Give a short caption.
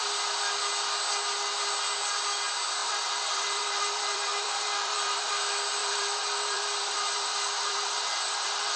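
DeWalt DW618 router with a 90-degree bit cutting a textured background into a wooden sign: a steady motor whine over the noise of the bit chewing through wood.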